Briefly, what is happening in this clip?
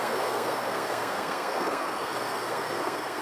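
1982 Yamaha XJ650's air-cooled inline-four engine running at road speed under heavy wind rush.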